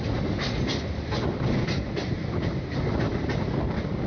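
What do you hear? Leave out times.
Train running across a steel truss rail bridge, heard from aboard: a steady, loud rumble of wheels on rails with a dense run of quick clacks.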